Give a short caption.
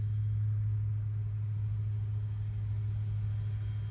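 Diesel rack-railway locomotive working hard uphill, its engine giving a loud, steady low drone.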